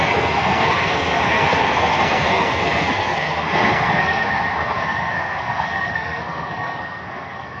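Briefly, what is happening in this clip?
Indian Railways express train passing at full speed. Its locomotive horn gives one short blast.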